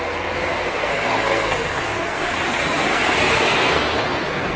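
Car driving slowly along a narrow street, its engine and tyres growing louder to a peak about three to four seconds in, over steady street noise.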